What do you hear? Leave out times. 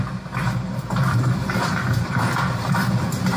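Footsteps crunching on a gravel path at a walking pace, over a steady low hum.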